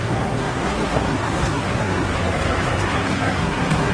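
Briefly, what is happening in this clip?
Steady rain falling, with scattered individual drop ticks.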